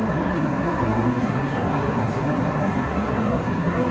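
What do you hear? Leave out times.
Steady jet engine drone and rushing airflow heard inside the cabin of an Airbus A321 in the climb after takeoff, a constant low hum with higher steady tones and no change in level.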